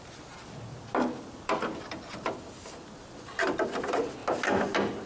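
Ford Flex plastic front grille trim piece being handled and fitted into place, its push clips meeting their slots: a string of irregular sharp plastic clicks and knocks, sparse at first, then bunched together in the second half, the loudest about four and a half seconds in.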